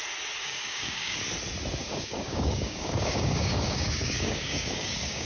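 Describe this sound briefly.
JNR Class C62 4-6-4 steam locomotive blowing steam from its open cylinder drain cocks with a loud, continuous hiss.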